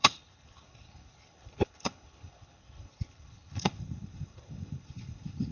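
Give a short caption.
Pickaxe blows into a bank of clay soil.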